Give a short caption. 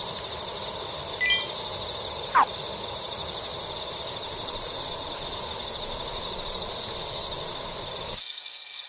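Outdoor evening ambience by a lake.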